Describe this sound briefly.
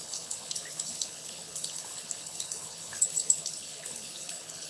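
Thin stream of water running from a bathtub faucet and splashing into the tub, with scattered small clicks and splashes as a dog laps and snaps at the stream.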